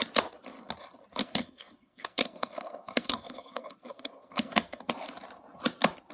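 Fingerboard with bearing wheels clacking on a wooden table as it is flicked through tricks: irregular sharp clicks of the deck and wheels hitting the surface, some in quick pairs.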